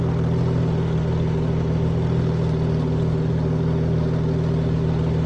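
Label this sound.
car engine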